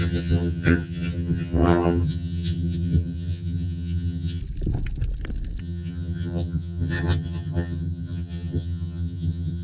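Underwater sound picked up by a housed camera: a steady low rumble of water moving against the housing, with many scattered sharp clicks and crackles and a brief louder gurgle about one and a half seconds in.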